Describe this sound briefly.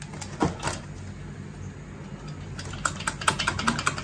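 Metal parts of a partly stripped air-cooled VW engine's cylinder being worked by hand: scattered knocks and clinks.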